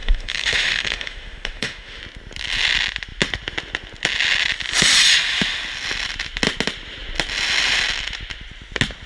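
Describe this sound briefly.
Fireworks going off one after another.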